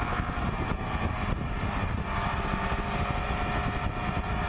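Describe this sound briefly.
Honda CBR954RR inline-four engine at track speed under heavy wind rush on the microphone.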